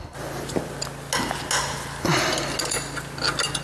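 Steel wrenches clinking against each other and against the exhaust manifold nuts and studs as the nuts are worked loose: several sharp metallic clinks with a short ring, spread unevenly.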